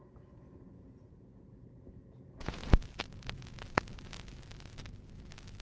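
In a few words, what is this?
record player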